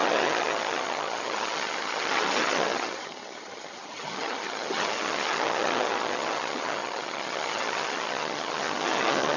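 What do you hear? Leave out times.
Ocean surf: waves breaking and washing up the beach.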